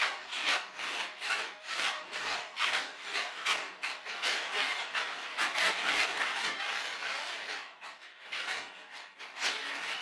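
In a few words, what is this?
fuel tank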